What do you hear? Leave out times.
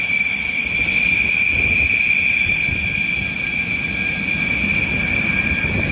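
Dassault Rafale fighter's twin M88 turbofan engines running on the ground with a loud high-pitched whine over a rushing noise.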